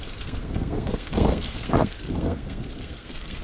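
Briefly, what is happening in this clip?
Mountain bike rolling fast down a dirt forest trail.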